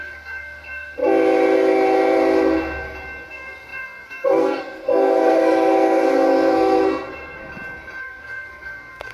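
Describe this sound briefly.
CSX freight locomotive's air horn sounding the grade-crossing signal, several notes together as one chord.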